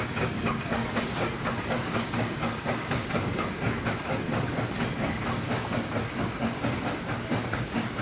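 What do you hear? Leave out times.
A steam-hauled passenger train passing: Valley Railroad No. 40, a 2-8-2 Mikado steam locomotive, and its coaches rolling by, the wheels clicking over the rail joints in a steady rhythm.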